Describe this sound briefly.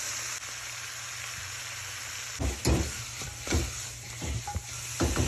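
Chicken pieces frying in hot oil in a metal pot, sizzling loudly, with scrapes and knocks as they are stirred.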